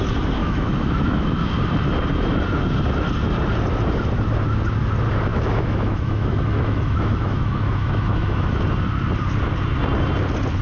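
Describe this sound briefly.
Motorcycle engine running at a steady cruise, with wind rushing over the action-camera microphone.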